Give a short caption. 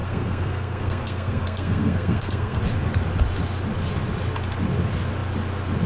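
Typing on a computer keyboard: keystrokes in irregular runs and pauses, over a steady low hum.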